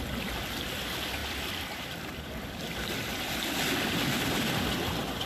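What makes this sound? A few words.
ocean waves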